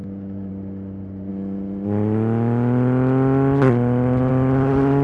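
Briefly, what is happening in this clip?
2023 Yamaha XSR900's inline three-cylinder engine through a Spark aftermarket exhaust, cruising at a steady note.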